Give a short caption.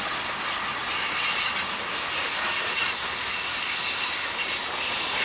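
Freight train's tank cars and covered hoppers rolling past on the rails: a steady rumble and rattle of wheels on track.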